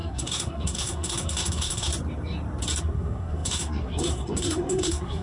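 Camera shutter clicking repeatedly in short, irregular runs over a low steady room hum.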